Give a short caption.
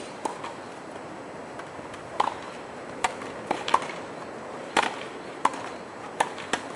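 Tennis ball struck back and forth with rackets and bouncing on the court: a string of sharp pops, some with a short ringing ping.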